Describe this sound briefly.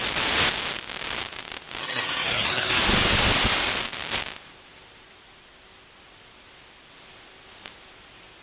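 Static hiss from an analog FPV video receiver's audio channel: loud and crackling while the radio link is weak.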